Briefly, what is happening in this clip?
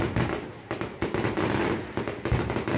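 Aerial firework shells bursting in quick succession, sharp bangs and booms with crackle between them. There are short lulls in the first part.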